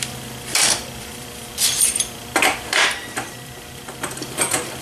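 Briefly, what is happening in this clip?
Metal parts of a Honda CT70 minibike's rear wheel and drum-brake assembly clinking and knocking as they are handled and fitted back together by hand. The sharp clicks come at irregular intervals, with a few louder knocks.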